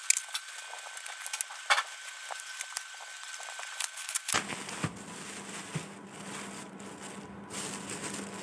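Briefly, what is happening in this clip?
Plastic bubble-wrap packaging crinkling and crackling in irregular bursts as it is handled and cut open with scissors.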